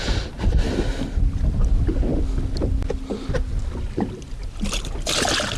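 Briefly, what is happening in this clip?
Water splashing and sloshing as a hooked northern pike is brought alongside a fishing boat and scooped into a landing net, with several splashy bursts.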